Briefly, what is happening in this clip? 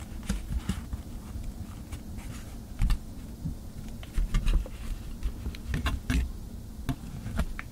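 Aluminium foil being handled, crinkling and rustling in faint scattered crackles and sharp ticks.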